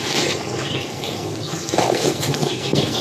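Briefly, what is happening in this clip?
Soft rustling as coco peat is handled in a woven plastic sack and scattered onto a soil pile.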